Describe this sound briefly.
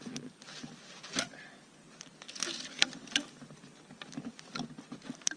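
Irregular crunching of deep snow underfoot and wooden knocks and scrapes as sawn dry logs are carried and laid down on one another.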